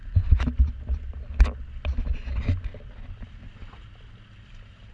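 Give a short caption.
Small open boat under way slowly on the sea: a steady low rumble of wind and water on the microphone.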